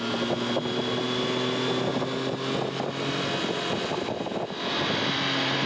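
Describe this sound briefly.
Triumph Tiger Sport 660's three-cylinder engine and exhaust under way.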